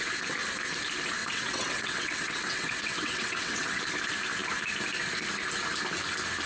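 Batter-coated potato pakoras deep-frying in vegetable oil in a wok over a medium gas flame: a steady sizzle with constant fine crackling.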